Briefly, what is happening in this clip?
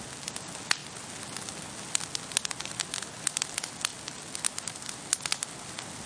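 Wood fire crackling: many small pops and snaps at uneven intervals over a steady low rush of burning logs.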